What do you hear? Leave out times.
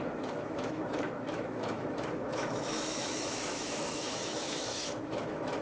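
Steel knife blade being ground against a revolving wet grindstone (water stone) to smooth its faces.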